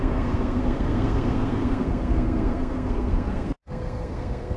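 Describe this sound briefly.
Motorcycle engine running steadily at cruising speed, with wind rushing on the microphone.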